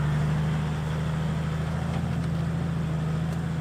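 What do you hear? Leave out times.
Toyota Land Cruiser's 4.2-litre diesel engine running at low revs as it crawls off-road, the note rising and falling gently with the throttle.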